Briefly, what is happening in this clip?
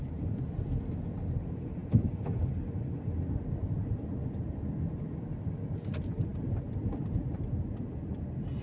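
A car being driven.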